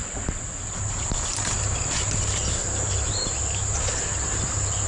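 Insects shrilling in one steady high-pitched tone, with a few faint clicks in the first couple of seconds.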